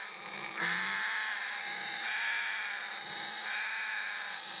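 Congo African grey parrots in their nest box giving harsh, noisy calls in back-to-back stretches, the adults' defensive noise at the nest.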